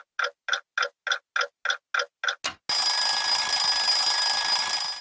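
A clock ticking about three times a second, then an alarm clock ringing loudly for about two and a half seconds before it cuts off suddenly.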